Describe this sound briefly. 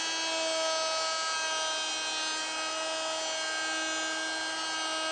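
Handheld router with a chamfer bit cutting along the edge of a Lexan polycarbonate sheet: a loud, steady motor whine.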